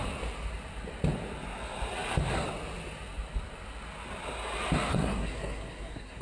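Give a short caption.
Aerial fireworks shells bursting at a distance: about eight sharp booms at uneven intervals, some in quick pairs, each trailing off in a rolling echo.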